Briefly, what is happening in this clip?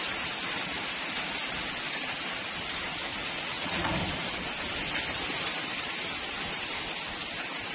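Heavy rain and hail pelting down in a sudden violent thunderstorm with strong wind: a loud, steady hiss of falling water.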